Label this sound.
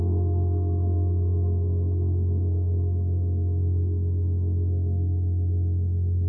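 gong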